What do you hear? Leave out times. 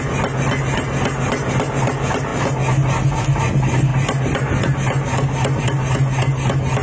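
Power hammer striking red-hot steel in a fast, even run of blows over the steady hum of the machine, forging the bar's end flat into a blade shape.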